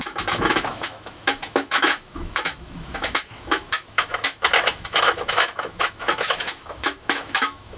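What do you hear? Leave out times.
Electrical wires being handled inside a metal breaker panel.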